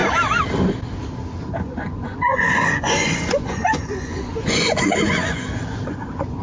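Two women laughing helplessly in bursts, with gasping breaths between them; the laughter dies down toward the end.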